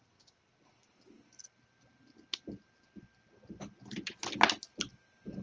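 Light clicks and small plastic-and-metal clatter from hands handling a circuit board, a pin-header strip and hand tools, with a quick run of sharper, louder clicks about three and a half to four and a half seconds in.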